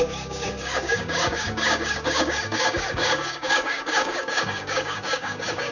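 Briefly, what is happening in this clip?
Bow saw cutting a curve through glued-up pallet-wood boards, rasping in quick, even back-and-forth strokes.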